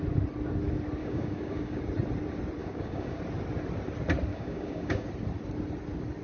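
Steady city traffic at a streetcar intersection with a low steady hum, as a Bombardier streetcar approaches. Two sharp clicks come a little past halfway, under a second apart.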